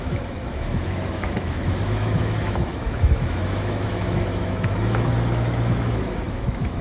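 Suzuki Jimny JB43's four-cylinder engine running at a low, steady drone as the 4x4 crawls over creek rocks, with a few scattered knocks from the tyres on stone.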